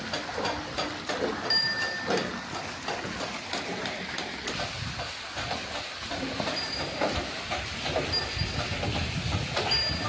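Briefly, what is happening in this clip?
Bullock-driven Persian wheel (rehat) turning: its chain of iron buckets rattles and clanks over the wheel while the lifted water pours out into the channel. Short high squeaks come now and then.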